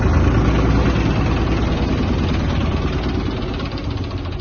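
Mobile crane's diesel engine running steadily at a low rumble while it lowers a load, easing off slightly near the end.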